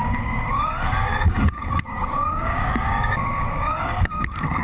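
Electric motor of a Traxxas Slash RC short-course truck driving, its whine rising in pitch again and again as it accelerates. There are a few sharp knocks, a pair of them about four seconds in as the truck runs into a water balloon.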